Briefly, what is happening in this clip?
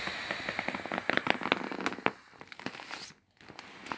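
Air hissing out of an inflatable vinyl air mattress's valve as it is pressed down to deflate, with crackling and crinkling of the vinyl under the hand.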